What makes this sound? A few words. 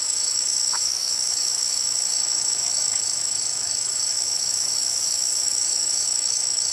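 insects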